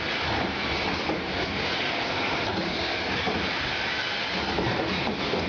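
Semi-automatic pouch gel filling machines running: a steady mechanical noise with a light, irregular clatter and hiss.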